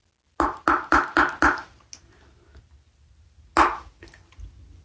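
Teeth clacking shut in quick air bites: five sharp clacks within about a second, then one more about two seconds later.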